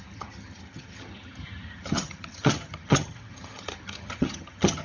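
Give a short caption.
Kawasaki TD24 two-stroke engine turned over by repeated pulls on its recoil starter, without starting.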